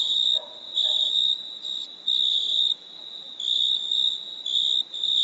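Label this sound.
cricket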